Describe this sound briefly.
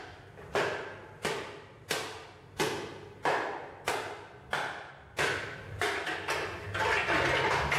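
Experimental noise performance: a run of sharp struck hits, each ringing out briefly.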